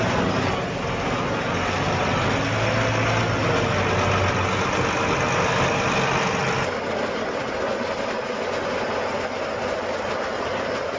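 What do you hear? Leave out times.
Heavy harvest machinery running steadily.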